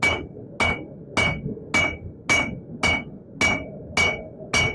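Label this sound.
hammer on anvil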